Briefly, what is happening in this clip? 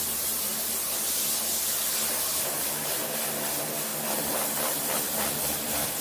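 Kärcher electric pressure washer running: the steady hum of its pump motor under the loud hiss of the high-pressure water jet hitting the patio paving slabs.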